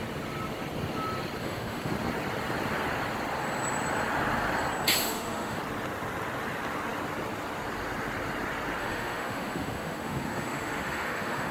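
Wind buffeting the microphone over steady traffic noise from the road, with a brief sharp hiss about five seconds in.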